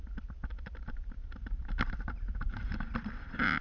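Driver's door of a BMW E90 being swung open in hard frost, amid irregular crunching and clicking from footsteps in snow and rubbing on the camera, over a low rumble. A brief squeak comes about three and a half seconds in.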